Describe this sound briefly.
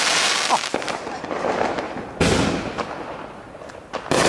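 Aerial fireworks bursting overhead.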